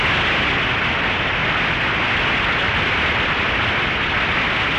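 Studio audience applauding, a loud, even clapping that tails off just after the guest's interview ends, heard through the narrow sound of an old radio recording.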